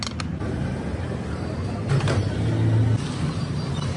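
Steady low mechanical rumble with a few sharp clicks near the start and a louder clatter a little after one and a half seconds in, followed by a low hum for about a second.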